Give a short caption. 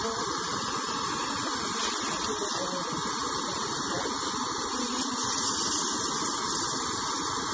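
Portable gas stove burner running under an aluminium pot with a steady hiss.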